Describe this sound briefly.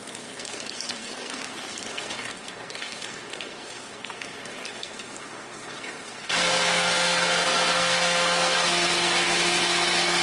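Water running onto ground soybeans in a stainless-steel soybean grinder.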